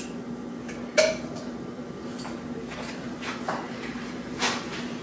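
Handling clicks and taps as a stuck seasoning container is worked at to get its lid open, about half a dozen sharp ticks with the loudest about half a second in. A steady low hum runs underneath.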